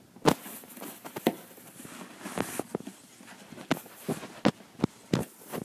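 Hands weaving and tugging quilted fabric strips over a box form: soft fabric rustling broken by about eight sharp taps and clicks, the loudest about half a second in.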